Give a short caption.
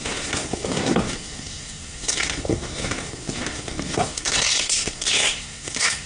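Hands squeezing and crumbling soft, powdery chalk blocks: a steady crackling hiss of breaking powder, with louder crunches at irregular moments.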